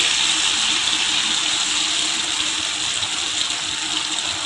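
Hot oil sizzling steadily around semolina-batter puras frying in a pan, their second side cooking just after being turned over.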